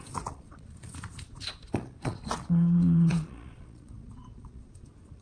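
Small clicks and rustling of costume jewelry and its bag being handled and sorted through. About two and a half seconds in comes a short, steady hummed 'mmm' from a voice.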